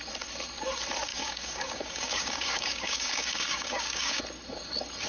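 Paper wrapping of a parcel crinkling and tearing as it is unwrapped by hand, in rustling bursts that are loudest about two to four seconds in.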